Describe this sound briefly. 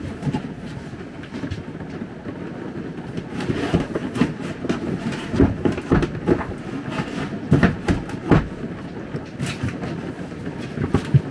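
Irregular knocks, clunks and rustling as objects are handled and put away during cleaning inside a small camper trailer.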